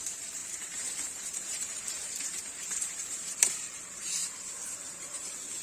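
Sugarcane stalks being cut at the base with a blade, with rustling among the dry cane leaves and one sharp crack about three and a half seconds in as a stalk is cut through.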